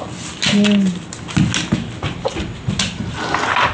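Hard plastic toys knocking and clacking on a concrete floor: a few sharp separate knocks, the loudest about half a second in, others around a second and a half and three seconds in. A child's voice is heard briefly about a second in.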